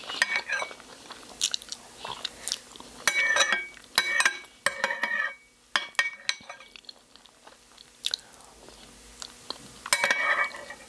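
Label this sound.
spoon and chewing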